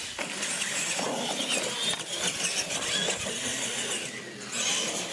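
Radio-controlled monster trucks racing across a concrete floor: small electric motors whining, rising and falling in pitch, over a rush of tyre noise.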